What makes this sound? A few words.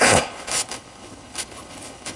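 axe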